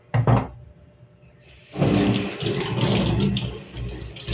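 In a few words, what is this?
running water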